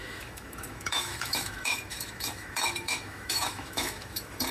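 A metal spoon stirring in a kadai, scraping and clinking against the pan at irregular moments, as methi seeds, dal and dry red chillies fry in oil. The clinks begin about a second in.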